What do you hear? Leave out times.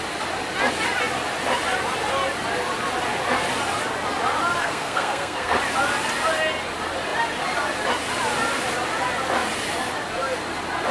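Steady din of a garment factory sewing floor: an even hum of running industrial sewing machines, with several voices talking over it.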